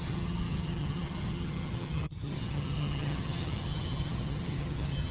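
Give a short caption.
City street traffic.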